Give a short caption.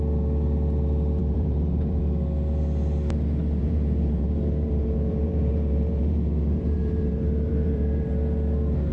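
Yanmar ViO50 mini excavator's diesel engine running steadily under digging load with a steady hydraulic whine, heard from inside the cab.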